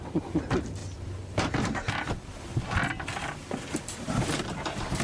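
Repeated knocks, thuds and rattles of a warped caravan fold-away dining table as its panels are forced into place to make a bed.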